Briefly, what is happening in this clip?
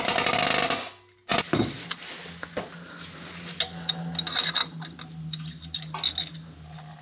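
Cordless impact wrench spinning a manifold nut or stud.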